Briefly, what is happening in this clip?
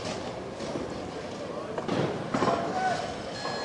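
Hushed arena crowd with scattered shouts of encouragement from spectators.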